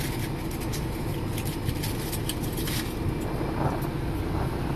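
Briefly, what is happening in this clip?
Steady low hum of an idling car heard from inside the cabin, with scattered light rustles and clicks as a plastic bag and a plastic spoon are handled.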